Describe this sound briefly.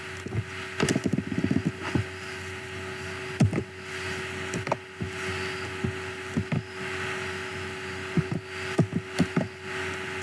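Computer keyboard keys clicking as a password is typed.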